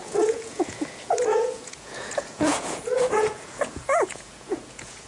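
Young puppies whimpering and squeaking in a string of short cries, one rising higher about four seconds in, with a few soft knocks among them.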